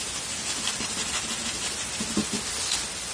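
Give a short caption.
Pencil being drawn across paper.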